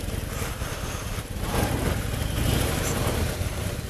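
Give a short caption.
Harley-Davidson Sportster 883's air-cooled V-twin running at low speed with a steady low rumble, creeping through traffic.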